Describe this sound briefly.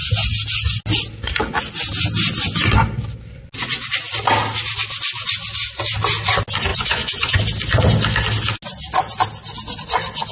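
Small wire brush scrubbing a rusty steel pistol part in soapy water: rapid back-and-forth scratching strokes, broken by two short pauses.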